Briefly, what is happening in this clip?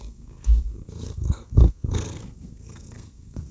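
Tabby cat purring steadily, a low continuous rumble.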